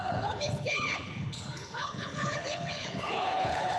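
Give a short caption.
Basketballs bouncing on a gym's hardwood floor during play, amid the voices of players and spectators echoing in the large hall.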